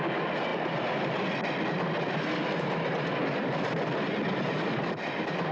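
Freight train of wagons running along the rails, a steady noise of wheels on track.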